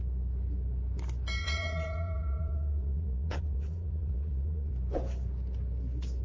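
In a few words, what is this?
engine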